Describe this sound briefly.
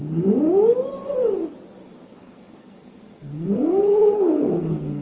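Domestic cat caterwauling, a territorial yowl at another cat.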